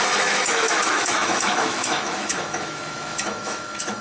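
Lathe driven by a 5 hp motor through a variable frequency drive running, its noise dropping away as the speed is turned down, while the 72-detent speed dial clicks through its spring-loaded ball detents several times a second. A faint steady whine comes in over the last couple of seconds.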